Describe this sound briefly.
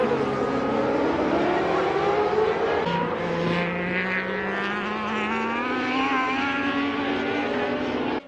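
Several 600-class racing sportbike engines at high revs, their pitch rising and falling through gear changes and as the bikes pass.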